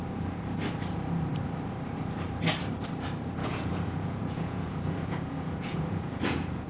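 Restaurant room tone: a steady low hum with a few light clicks and knocks of tableware scattered through it.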